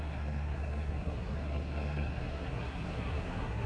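Heavy truck diesel engine running steadily, a continuous low drone.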